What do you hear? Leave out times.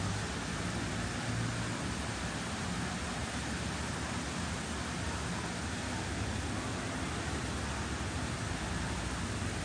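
Steady background noise of a busy city street: many passers-by talking and traffic running, with no single sound standing out.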